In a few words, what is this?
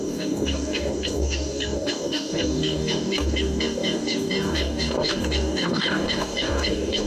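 animal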